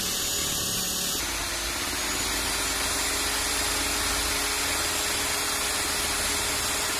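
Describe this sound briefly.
Power drill spinning a brass wire wheel brush against the rusty metal frame of an old bubble level, scrubbing off rust. It is a steady motor whine with a scratchy hiss, and its pitch and tone change abruptly several times.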